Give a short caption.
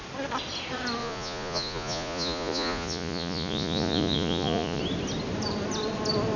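Flying insects buzzing close by among the log-wall crevices, the hum wavering up and down in pitch as they fly about.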